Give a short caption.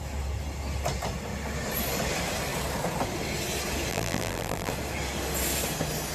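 KiHa 47 diesel railcar running along the track, its engine drone mixed with wheel noise on the rails.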